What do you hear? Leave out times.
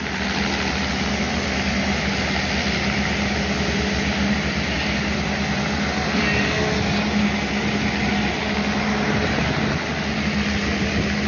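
Heavy engines running steadily with a constant low hum, over the rushing and splashing of water gushing from sand-pump outlets.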